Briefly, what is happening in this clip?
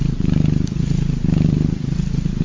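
Cougar purring close to the microphone.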